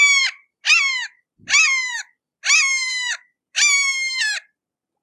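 Red-shouldered hawk calling five times in a row: screaming calls, each under a second long, the pitch sliding down at the end of each.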